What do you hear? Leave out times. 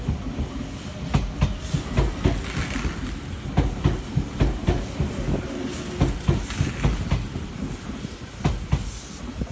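Meitetsu 3100 and 3500 series electric train pulling away.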